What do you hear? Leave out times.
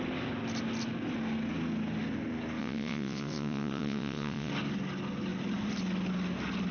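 A Douglas Dakota flying overhead, its two Pratt & Whitney R-1830 Twin Wasp radial engines running steadily.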